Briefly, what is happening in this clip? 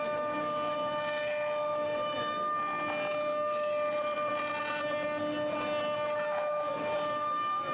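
CNC router spindle running at speed and cutting, a steady high whine with a cutting noise that rises and falls as the bit moves through the material. The router is a Patriot OrthoRoute with a 5 horsepower automatic-tool-change spindle.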